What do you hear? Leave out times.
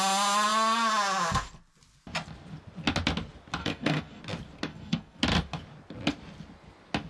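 Cordless drill driving screws into a wooden wall, in three runs of the motor.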